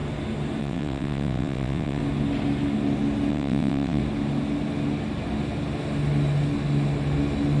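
Diesel multiple unit's engine running with a steady drone at the platform, growing a little louder about six seconds in.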